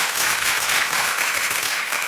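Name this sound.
applause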